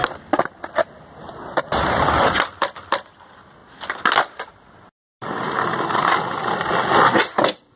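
Skateboards rolling on concrete, with many sharp clacks from tails popping and boards landing, and stretches of rolling and scraping noise from wheels and boards on wood and concrete. The sound drops out completely for a moment a little past halfway.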